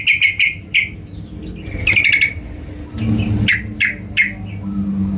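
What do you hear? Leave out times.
Yellow-vented bulbul calling loudly in short, bubbly chattering phrases repeated again and again, with sharp clicks between them.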